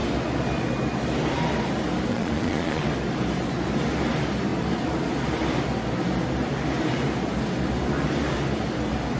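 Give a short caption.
Several motorcycles riding together inside a steel-mesh globe of death.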